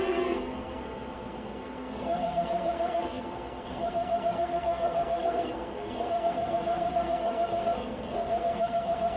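Axis servo motors and feed screws of a Bridgeport Romi EZ Path CNC lathe whining as the carriage and cross-slide are jogged with the joystick. The whine comes in five moves of one to two seconds with short pauses between them; the first is lower in pitch than the four after it.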